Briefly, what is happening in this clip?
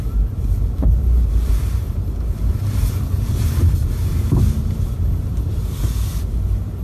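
Freight train cars rolling past on the rails.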